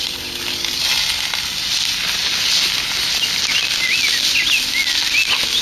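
Diced onions and bell peppers sizzling in oil in a cast iron skillet over a campfire, with a few sharp pops. From about halfway through, a bird chirps a string of short rising-and-falling notes.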